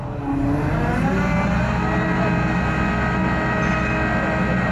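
Diesel engine of a crane revving up about a second in, then running steadily at higher speed as it takes up the load of a coated steel pipe.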